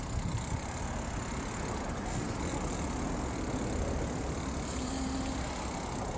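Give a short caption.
Steady, low hum of car traffic on the road alongside.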